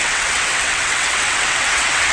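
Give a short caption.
Light rain pattering on woodland leaves, a steady hiss that slowly fades.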